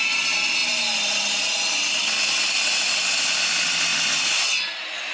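Corded angle grinder's cutting disc grinding into a concrete slab: a loud, steady, high-pitched cutting noise that drops sharply to a quieter run about five seconds in.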